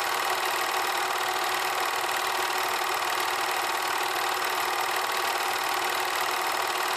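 8mm film projector running: a steady mechanical whirr with no change.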